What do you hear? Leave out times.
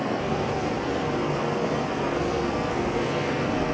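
Steady industrial machinery noise: a constant hum made of several steady tones over a hiss, with a few faint short sounds now and then.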